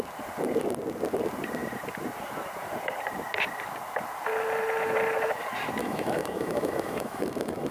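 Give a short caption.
Indistinct voices of players and spectators at a rugby match, talking and calling out over open ground.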